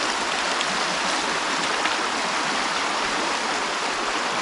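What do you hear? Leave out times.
White Clay Creek, a shallow stream, rushing steadily over a rocky riffle.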